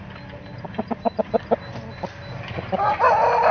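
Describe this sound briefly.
A rooster crowing.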